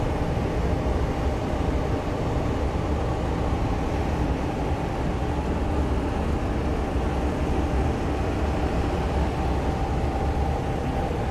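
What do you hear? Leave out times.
Three-phase electric centrifugal blower fan of a mini 2-ton rice dryer running steadily during drying: a constant low hum and air rush with a steady whine.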